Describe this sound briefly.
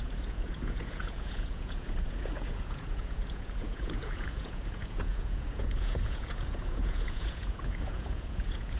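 Paddling a plastic sit-on-top kayak.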